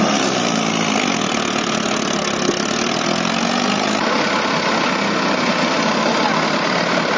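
Mahindra Arjun tractor's diesel engine running steadily at low revs in a muddy field. The sound shifts a little about four seconds in, where the shot changes to another tractor.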